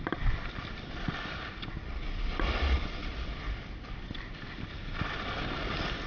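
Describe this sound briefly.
Skis running down a packed, groomed snow slope: a steady hiss and scrape that swells and fades with the turns, with several sharp clicks scattered through and a low wind rumble on the microphone.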